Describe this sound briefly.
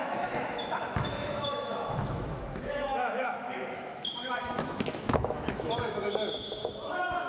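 Indoor basketball game: the ball bouncing on the sports-hall floor, with players' shouts and talk and short high shoe squeaks, all echoing in the large hall.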